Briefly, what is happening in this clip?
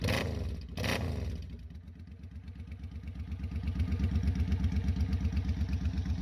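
The 805cc V-twin of a 2005 Suzuki Boulevard C50 running steadily near idle through short, unbaffled Vance & Hines staggered pipes, which are loud.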